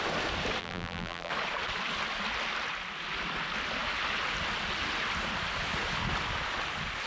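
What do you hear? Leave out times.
Small waves lapping and washing on a sandy, pebbly shore, with wind gusting on the microphone.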